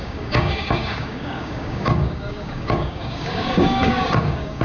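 Heavy butcher's knife chopping goat meat on a thick wooden log block: about six sharp chops at uneven intervals, the blade going through the meat and striking the wood.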